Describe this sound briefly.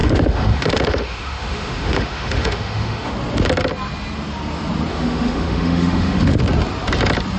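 Hong Kong double-decker tram running: a steady low rumble broken by irregular knocks and rattling clatter from the moving car.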